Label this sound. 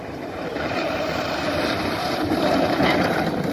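racing cart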